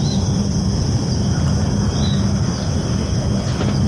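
Steady high insect chirring from the surrounding undergrowth, over a low rumble, with a couple of brief faint high chirps.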